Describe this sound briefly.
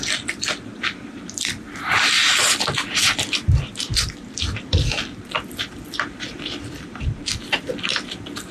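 Close-miked eating: crunchy biting and chewing of bitter gourd and crispy fried strands, a rapid run of crunches throughout.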